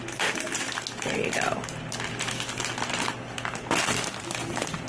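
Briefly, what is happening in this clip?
A thin clear plastic bag crinkling and rustling as hands handle it and pull it open, in short irregular crackles with one loud rustle late on.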